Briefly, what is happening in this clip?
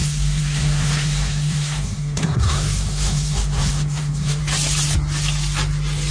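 Cloth wiping a kitchen cabinet shelf, rubbing back and forth in repeated strokes.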